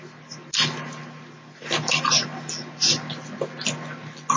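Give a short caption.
Close-miked mouth sounds of chewing pork steak: irregular wet smacks and clicks of lips and tongue, several in quick succession, over a steady low hum.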